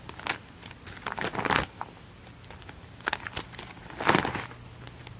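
Plastic binder pocket pages holding trading cards crinkling faintly as they are turned, in a few short rustles, the loudest about one and a half seconds in and again past the middle.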